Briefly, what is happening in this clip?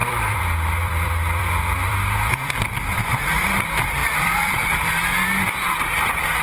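Rallycross buggy's Škoda 1.8 turbo four-cylinder engine, heard onboard.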